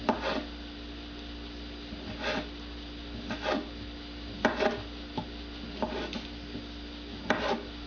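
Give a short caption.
Chef's knife slicing smoked sausage into chunks.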